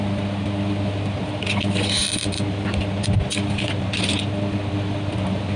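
Thin bamboo skewers clicking and rattling on a tabletop as they are handled, with a burst of rustling and clicking about one and a half seconds in and a sharper knock about halfway through. A faint steady low hum runs underneath.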